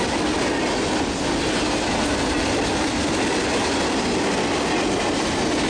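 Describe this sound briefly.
Norfolk Southern freight train passing close by.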